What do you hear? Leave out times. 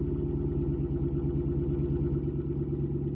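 A 2014 Dodge Challenger R/T's stock-exhaust 5.7-litre HEMI V8 is warm-started.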